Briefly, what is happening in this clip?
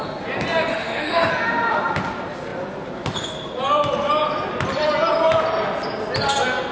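Basketball game in an indoor hall: players' voices calling out across the court over a ball bouncing on the hardwood.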